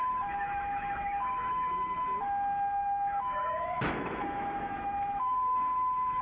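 Red Cross ambulance's two-tone siren, alternating high and low notes about once a second as the ambulance arrives. A single sharp knock sounds about two-thirds of the way through.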